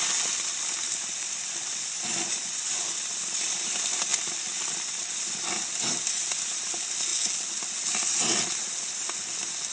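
Food frying in a hot pan, a steady sizzle with a few brief louder moments.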